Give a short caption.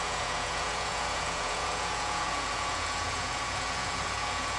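Home-movie film projector running: a steady, unchanging whir from its motor and mechanism, with a set of even high tones.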